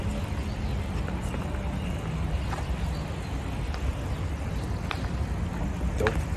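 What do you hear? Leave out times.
Steady low outdoor rumble with a few faint, short ticks scattered through it.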